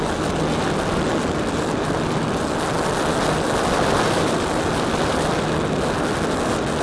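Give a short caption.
Onboard audio from an E-flite Apprentice electric RC trainer plane in flight: heavy wind rush over the microphone.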